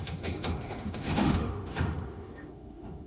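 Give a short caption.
Congo African grey parrot biting and tearing at a hanging woven wicker ball toy: irregular crunching, crackling and rustling as the beak works the strands, with the toy's small bell jingling as it swings.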